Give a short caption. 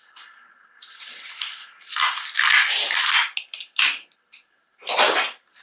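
Irregular rustling and crinkling of plastic packaging, with a few sharp clicks and soft knocks, as a bagged charging cable and a wall charger are unpacked and set down on a tabletop.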